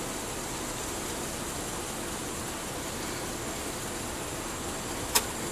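Steady low outdoor rumble, with one short sharp click about five seconds in.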